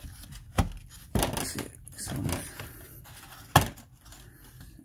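A few sharp clicks and knocks of plastic bumper trim being handled and pried at by hand, the loudest about three-quarters of the way through, with quieter rubbing and rattling between.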